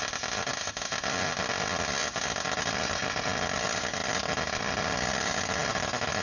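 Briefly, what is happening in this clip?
Eastwood electric arc welder laying a weld bead on a rear axle tube.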